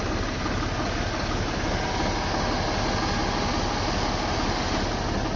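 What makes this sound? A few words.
tractor engine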